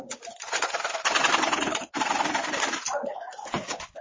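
Hand-held hacksaw blade sawing through CPVC plastic pipe with fast, short back-and-forth strokes, breaking off briefly about two seconds in before carrying on.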